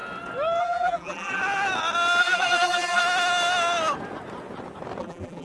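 Roller coaster riders yelling on the ride: a short high yell about half a second in, then a long held yell of about two seconds, with wind rushing over the microphone.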